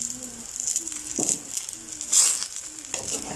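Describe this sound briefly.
Kefta-stuffed flatbread cooking in a nonstick frying pan.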